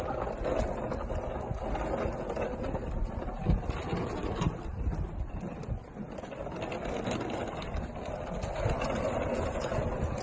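Rolling suitcase wheels rattling steadily over rough concrete pavement, easing briefly about six seconds in.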